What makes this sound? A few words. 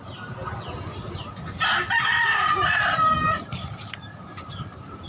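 rooster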